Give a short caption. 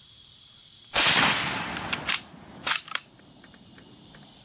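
CZ 527 Carbine bolt-action rifle firing 7.62x39 rounds.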